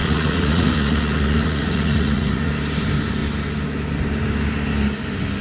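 Kubota 70 rice combine harvester's diesel engine and cutting and threshing gear running steadily under load as it cuts standing rice, dipping briefly about four and a half seconds in and swelling again near the end.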